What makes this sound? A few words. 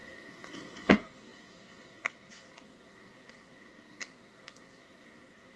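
hand handling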